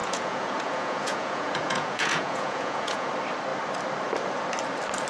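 Scissors cutting open a thin plastic packet and the packet being handled: small crinkles and clicks, with one louder, brief rustle about two seconds in.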